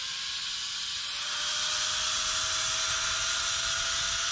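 Zipline trolley pulleys running along a steel cable: a steady whine that rises slowly in pitch, with wind rushing over the microphone growing louder about two seconds in.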